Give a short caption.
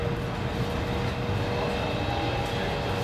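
Helsinki Metro M100 train running at speed, heard from inside the carriage: a steady rumble of wheels on rail with a steady whine held on one pitch.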